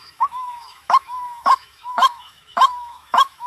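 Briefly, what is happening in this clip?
White-breasted waterhen calling.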